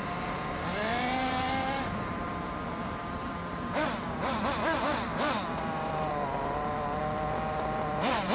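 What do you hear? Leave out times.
Small glow-fuel (nitro) engine of a 1/8-scale RC buggy idling with a steady buzz.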